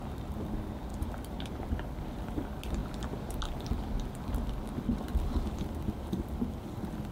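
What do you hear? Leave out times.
Silicone-coated wire whisk folding meringue into thick chocolate batter in a glass bowl: faint, irregular soft squishing with small clicks as the whisk touches the glass.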